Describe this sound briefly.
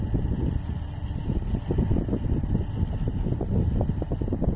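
Combine harvester running as it cuts wheat, a steady low mechanical rumble with rough, uneven surges.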